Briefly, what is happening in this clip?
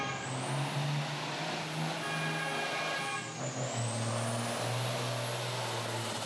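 International Harvester tractor's turbocharged diesel engine under full load pulling a sled, its high turbo whistle rising and holding.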